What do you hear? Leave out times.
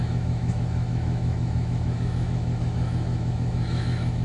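A steady low hum.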